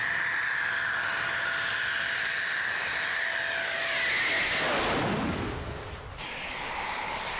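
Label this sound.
jet aircraft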